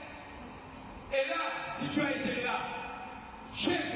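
A man preaching through a handheld microphone, with two sharp loud bursts, about a second in and near the end.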